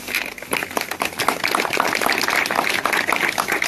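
A small audience clapping, a dense patter of hand claps that builds up about a second in.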